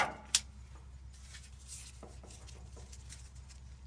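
A few sharp clicks of small hard parts being handled, about a third of half a second in, then faint scattered ticks and scrapes over a steady low hum.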